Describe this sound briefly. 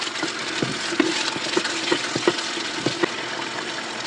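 Wooden spatula stirring and scraping a thick masala gravy in a non-stick frying pan as it bubbles and sizzles on the stove.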